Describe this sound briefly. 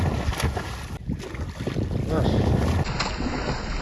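A hooked fish splashing and thrashing at the water surface as it is played on a rod, with wind rushing over the microphone.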